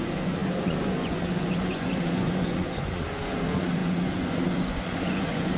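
Wheel loader fitted with a snow-plow blade, its diesel engine running steadily under load over a constant hiss as it pushes through snow.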